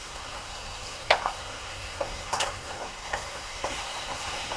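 Shredded vegetables sizzling in hot oil in a stainless-steel kadhai while being tossed with a silicone spatula: a steady hiss with a few scrapes and taps of the spatula against the pan.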